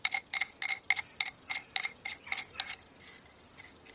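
Cover being screwed by hand onto the end of a Hatsan AT44-10 PCP air rifle's air cylinder, clicking evenly about five times a second as it turns. The clicking stops about three seconds in.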